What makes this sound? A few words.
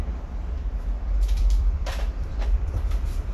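handling noise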